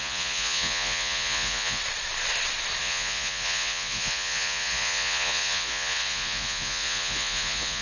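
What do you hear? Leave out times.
Bacon frying in a cast-iron skillet: a steady sizzle, with a few light clicks as tongs turn the strips in the pan.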